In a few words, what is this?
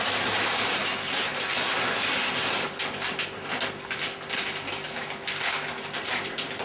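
kitchen handling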